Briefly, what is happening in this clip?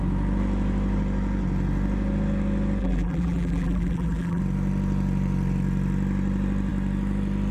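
Turbocharged Honda GSR four-cylinder with Skunk2 Pro1 camshafts, running on its newly wired coil-on-plug ignition. It idles steadily.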